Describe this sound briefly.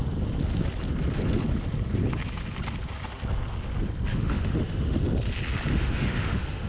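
Wind buffeting the microphone during a fast downhill ride: a rough, gusting rush.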